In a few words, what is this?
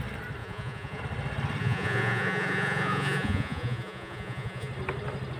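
engine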